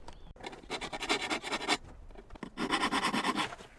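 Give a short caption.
Hand saw cutting a dry branch of firewood: a few runs of longer rasping strokes.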